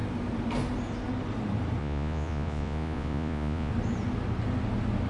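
Outdoor street ambience: a steady low rumble of road traffic. A brief sharp sound comes about half a second in, and a few faint, short high chirps are scattered through.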